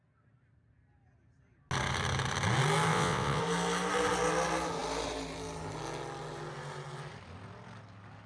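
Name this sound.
drag car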